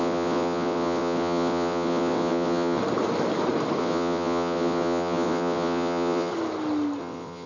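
Intex PureSpa inflatable hot tub's bubble massage running: its air blower hums steadily while air bubbles up through the holes around the tub, a loud, even rush of churning water. About six seconds in, the bubbling dies down and the blower's hum slides down in pitch as the motor winds down.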